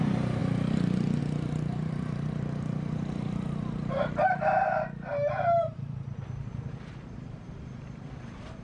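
Jet airliner engines running at takeoff power on the runway, a low rumble that slowly fades. A rooster crows loudly once, starting about three and a half seconds in.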